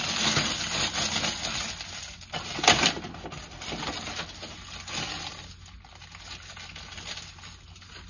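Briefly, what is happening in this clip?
Packaging being handled and torn open: irregular crinkling and rustling with a few sharp clicks and knocks.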